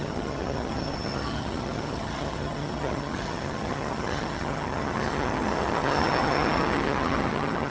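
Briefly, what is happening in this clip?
Street traffic noise.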